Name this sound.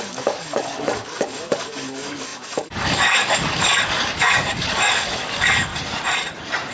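pole lathe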